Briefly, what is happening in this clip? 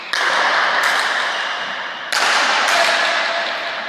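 A rally of paleta cuir (Basque pelota played with a leather ball and wooden bats).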